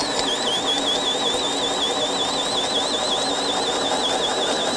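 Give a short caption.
Cordless drill boring a 2-9/16-inch self-feed wood bit through a pine 2x6.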